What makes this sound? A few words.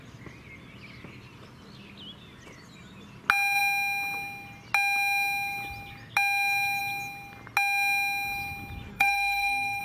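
crossing bell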